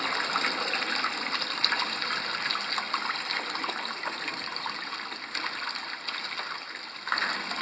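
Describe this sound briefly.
Air bubbling up through koi-pond water from a submerged aeration hose: a steady bubbling and splashing as the bubbles break the surface.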